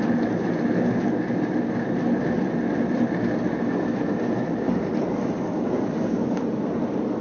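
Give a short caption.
Hotpoint Aquarius+ FDW70 dishwasher mid-wash.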